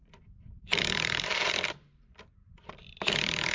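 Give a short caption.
DeWalt DCF899 cordless impact wrench hammering a 1/2 by 5 inch lag bolt into wood on its third speed setting.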